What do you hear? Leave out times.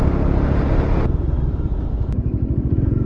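Bajaj Dominar 400's single-cylinder engine under way, under heavy wind rush.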